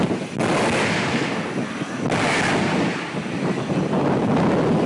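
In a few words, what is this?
jet engine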